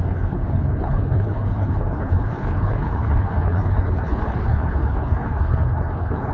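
Steady engine and road noise of a car driving in city traffic, heard from inside the car, mostly low-pitched.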